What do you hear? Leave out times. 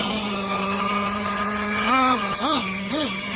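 Traxxas 3.3 two-stroke nitro engine in an RC monster truck running, with repeated short throttle blips that make its pitch rise and fall many times.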